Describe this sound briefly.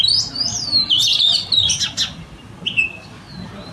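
Oriental magpie-robins calling again and again: short, sharp chips and brief curling whistles, as two birds fight.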